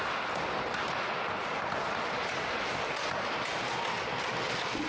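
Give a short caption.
Spectators clapping and cheering in a gym hall after a goal in junior inline hockey: a dense, steady clatter of many irregular claps over a rush of voices.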